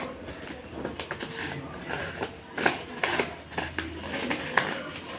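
A sheet of paper being folded and creased by hand on a wooden board: faint rustling broken by scattered light taps and scrapes, the sharpest about three seconds in.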